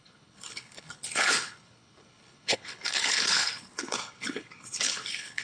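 Plastic tackle packaging crinkling and rustling as it is handled, in several short bursts, the longest and loudest about three seconds in.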